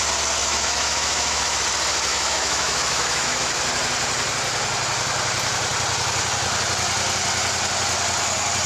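A 2007 Suzuki SV650S's 645 cc V-twin engine idling steadily.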